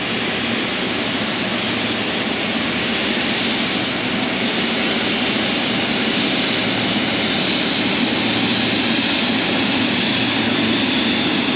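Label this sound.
jet airliner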